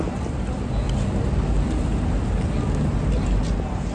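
Steady low rumble of outdoor city ambience, with no distinct events.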